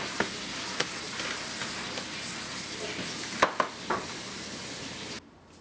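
A kitchen knife cutting an onion on a cutting board, with a handful of sharp knocks as the blade meets the board, over a steady hiss. The hiss cuts off suddenly near the end.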